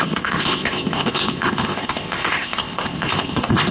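Computer keyboard typing: quick, irregular keystroke clicks, several a second, with no pause.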